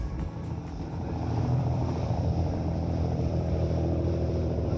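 Boat engine running steadily close by over rushing water. It grows louder over the first couple of seconds, then holds.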